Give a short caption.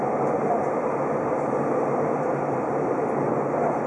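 Steady running noise heard inside the passenger cabin of a JR Hokkaido Super Kamui limited express electric train at speed, with a faint steady hum.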